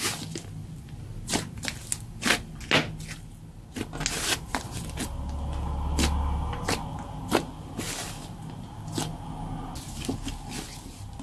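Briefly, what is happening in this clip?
Thick clay-mixed slime being kneaded, folded and pressed by hand, giving irregular sharp pops and crackles.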